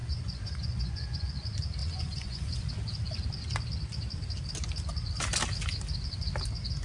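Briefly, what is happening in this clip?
A steady, high-pitched insect trill with a rapid pulse runs over a low rumble.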